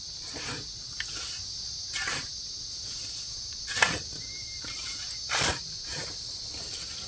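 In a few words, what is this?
shovel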